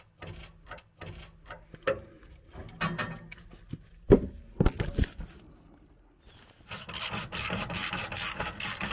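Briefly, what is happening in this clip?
Scraping and handling noises of tools against the mower's steering linkage.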